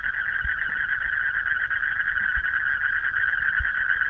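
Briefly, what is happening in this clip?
A steady, unbroken chorus of night-calling animals, a dense high buzzing drone held at one pitch throughout.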